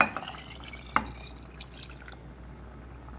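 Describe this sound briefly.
Coconut milk pouring from a glass into an aluminium pressure cooker of chicken masala, a soft liquid splash and drip.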